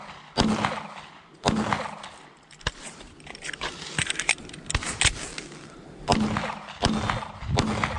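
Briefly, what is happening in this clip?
Handgun shots, about a dozen sharp cracks fired singly and in quick pairs, mixed with the lighter pops and hiss of Roman candles firing.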